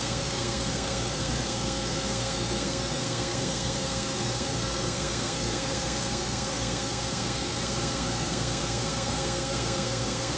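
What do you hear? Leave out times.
Steady hiss with a constant hum of several steady tones, from the exhaust hood drawing smoke off a gas charbroiler grilling hamburger patties.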